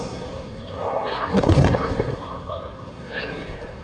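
A large indoor arena with faint voices, and one sharp thud about one and a half seconds in.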